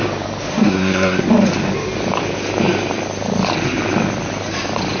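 Domestic cat purring steadily while being stroked, the purr swelling and fading with each breath.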